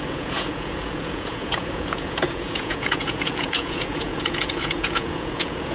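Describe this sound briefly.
Scattered light clicks and taps of plastic printer parts being handled: the ink dampers being seated on an Epson L130's print head and its external ink tank unit being moved.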